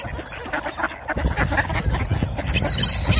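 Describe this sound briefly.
A dense flock of mallard ducks calling and chattering at close range while being fed, with higher gliding bird calls over them.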